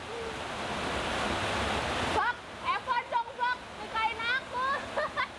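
Heavy rain falling steadily. From about halfway through, a string of short, high, rising voice-like sounds comes over it.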